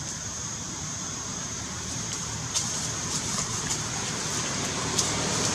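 Low rumbling noise that grows steadily louder, with a steady high thin whine above it and a few short crackles, like dry leaves being stirred, from about three seconds in.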